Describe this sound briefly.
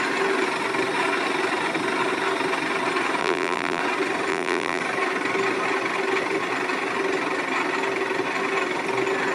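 Metal lathe running steadily while turning a metal disc held in its chuck: a continuous machine din with a steady, even hum-like tone throughout.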